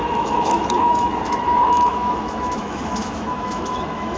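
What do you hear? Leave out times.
Airbus A320neo turbofan engines heard from a distance: a steady whine that rises slowly in pitch as thrust builds for the takeoff roll, over a low rumble. Scattered faint clicks sit on top.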